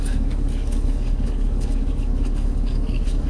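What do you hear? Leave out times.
Close-miked chewing of a chicken nugget, with faint wet mouth clicks and smacking, over a steady low hum.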